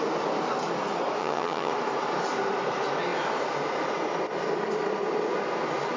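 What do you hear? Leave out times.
Radio-controlled model trucks running, steady engine-style noise from their sound units, with voices in the background.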